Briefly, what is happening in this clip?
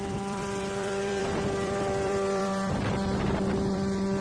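Single-seat coaxial helicopter flying at very low altitude: a steady engine and rotor drone that holds one pitch, with a rushing of air that swells a few times.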